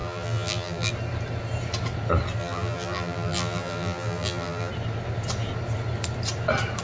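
Scattered sharp clicks and crackles of a snow crab leg's shell being picked and pulled apart by hands in plastic gloves, over a steady low hum.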